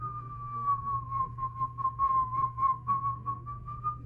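A person whistling one long note that dips slightly in pitch and then rises, over a quick run of soft clicks.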